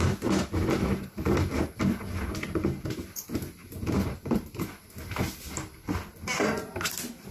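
Plastic water-filter housings and cartridges being handled: irregular knocks and clatter of plastic on plastic as the cartridges are fitted into their canisters.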